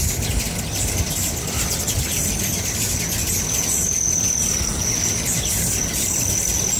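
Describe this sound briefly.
A crowd of hummingbirds swarming at feeders: a steady high twittering made of many quick chirps.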